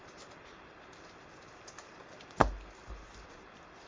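Trading cards and a card pack being handled with gloved hands: faint scattered clicks and light rustles, with one sharp tap about two and a half seconds in.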